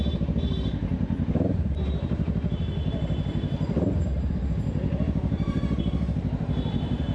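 Kawasaki Ninja 650's parallel-twin engine running at low speed, a steady low pulsing exhaust note, with short high-pitched tones from the surrounding street traffic now and then.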